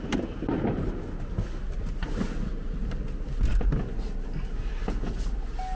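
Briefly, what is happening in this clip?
Car engine running, a low steady rumble heard inside the cabin, with scattered clicks and knocks.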